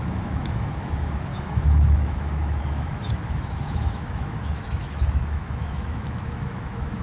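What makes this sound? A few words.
ambient noise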